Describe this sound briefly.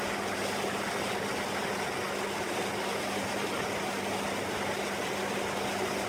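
Outboard motors running at full speed over water, among them a 7.5 hp Johnson two-stroke outboard pushing a 12-foot flat boat at about 22 mph, with rushing water and wind.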